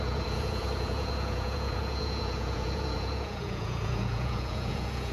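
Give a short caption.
Heavy diesel engines of earthmoving machinery, dump trucks and a bulldozer, running and working.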